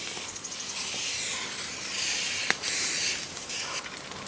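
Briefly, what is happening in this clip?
Crinkling, scraping and rustling of a black tarp as a barefoot person moves across it and smears paint with gloved hands, with clusters of sharp clicks and crackles scattered through.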